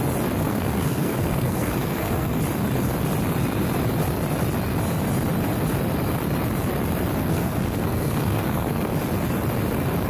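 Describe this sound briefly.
Motorcycle cruising at highway speed: a steady, loud rush of wind and engine noise.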